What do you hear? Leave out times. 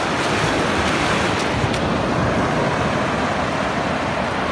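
Sea surf washing onto a sandy beach: a steady rush of noise that slowly swells and eases, with some wind on the microphone.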